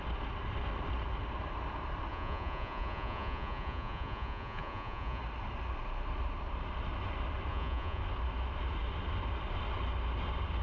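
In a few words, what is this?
motorcycle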